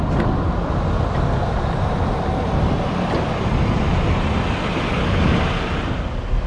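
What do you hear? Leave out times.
Diesel semi-truck pulling a loaded car-carrier trailer past at low speed, its engine running with a low rumble over road traffic noise.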